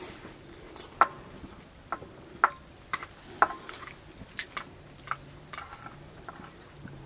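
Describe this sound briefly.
Eating sounds: chewing and mouth smacks with scattered light clicks.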